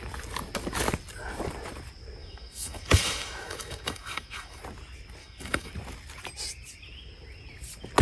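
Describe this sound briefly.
Short-handled Arvika 5 Star axe splitting wood rounds set on the ground.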